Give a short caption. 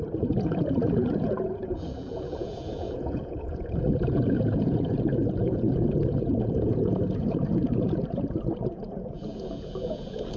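A scuba diver breathing through a regulator underwater.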